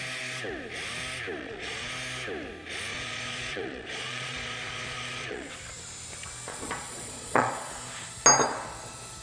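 Handheld palm-grip disc sander running against a steel die ring, its pitch dipping and recovering each time it is pressed on, smoothing a rough spot left where the weld arced through. It stops about five and a half seconds in, followed by a few light metallic clinks.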